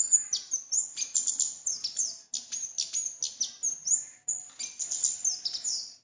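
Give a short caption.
A caged orange-headed thrush singing.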